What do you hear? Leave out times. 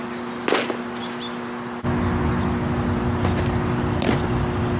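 Three pitched baseballs popping sharply into a catcher's mitt.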